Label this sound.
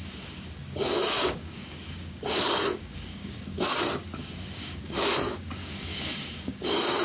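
breathing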